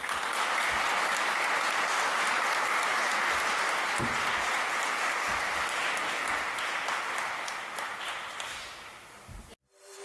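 Audience applauding, the clapping slowly weakening before it stops abruptly near the end.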